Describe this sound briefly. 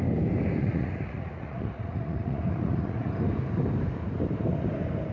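Lockheed C-130H Hercules' four Allison T56 turboprop engines passing low overhead on landing approach: a loud, rough rumble.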